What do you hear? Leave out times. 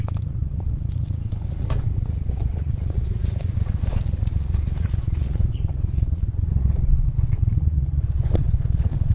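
Dirt bike engine running at low revs on a rough trail, getting louder through the stretch.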